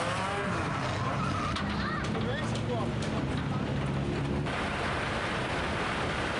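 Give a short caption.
Banger racing cars' engines revving and labouring on a loose shale track, with rising and falling engine notes and tyres skidding.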